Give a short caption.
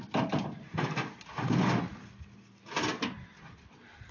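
Heavy wooden log rounds being shifted and lifted on a metal trailer bed.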